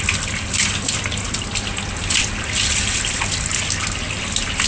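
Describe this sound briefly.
Water from a garden hose running and splashing over a wet dog's coat and into a concrete tub, a steady trickle with drips, and a few sharp taps now and then.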